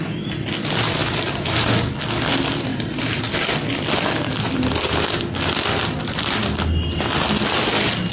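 Rustling and crinkling as a folded kurti is handled and unfolded by hand, in irregular bursts, with one sharp click about one and a half seconds in.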